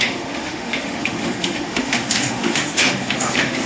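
Motorised treadmill running, a steady whir from the motor and belt, with irregular clicks and taps from a dog's paws stepping on the moving belt.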